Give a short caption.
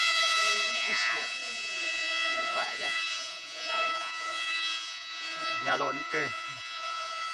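Mini remote-control model plane's electric motor and propeller giving a steady high whine.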